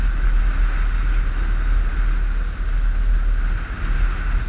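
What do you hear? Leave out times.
Wind buffeting the microphone with a heavy, uneven rumble, over the steady drone of the inflatable coach boat's outboard motor running under way.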